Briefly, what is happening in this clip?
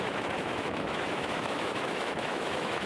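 Steady rush of road and wind noise from a car driving at speed, even and unchanging throughout.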